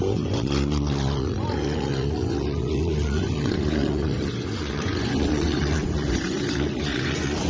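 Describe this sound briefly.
Motocross dirt bike engines revving, their pitch rising and falling repeatedly as the riders work the throttle and gears.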